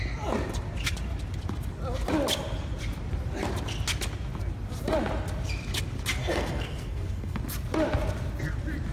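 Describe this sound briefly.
Tennis ball being struck by racquets and bouncing on a hard court in a baseline rally.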